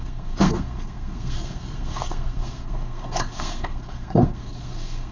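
Trading cards in rigid plastic top loaders being handled in a clear plastic box: soft rubbing and sliding, with two sharp plastic clicks, one about half a second in and one later.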